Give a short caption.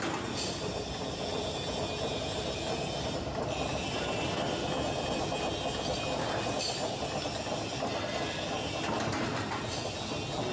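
Mechanical sheet-metal guillotine shear running steadily, with a few sharp metallic clanks as the blade comes down and cuts sheet steel.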